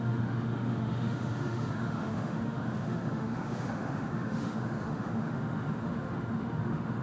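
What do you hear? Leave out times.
Running noise inside the cabin of an N700-series Shinkansen travelling at speed.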